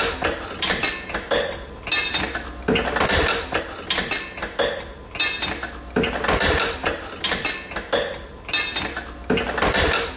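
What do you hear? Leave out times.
Platen letterpress running.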